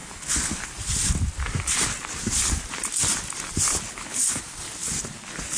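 Footsteps in snow, a regular walking pace of roughly one step every two-thirds of a second.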